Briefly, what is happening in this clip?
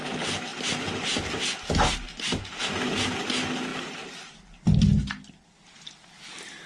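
Motorcycle chain being flushed with kerosene as it is turned.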